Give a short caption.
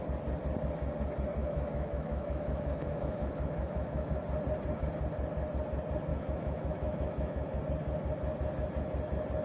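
John Deere 720 two-cylinder diesel engine running with a steady, even beat.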